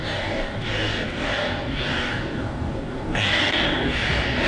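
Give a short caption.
A man panting hard, out of breath from an all-out interval workout.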